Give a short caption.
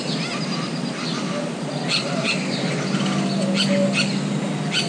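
Grackles calling at a feeding flock: a busy, continuous run of short chips, squeaky notes and brief whistled glides.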